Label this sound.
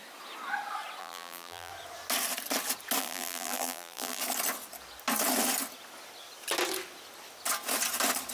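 charcoal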